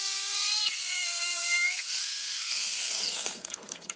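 Angle grinder with a thin cutoff wheel cutting a steel saw blade: a loud, high whine whose pitch shifts and dips as it works, then winds down about three seconds in. Scattered light clicks and taps follow.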